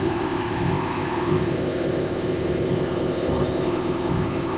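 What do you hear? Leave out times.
Steady motor drone of workshop machinery running, an even hum with several held tones and no change in level.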